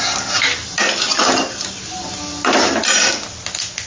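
Flat spatula scraping and stirring against a kadai in several separate strokes, over whole cumin seeds sizzling in hot mustard oil as they are tempered.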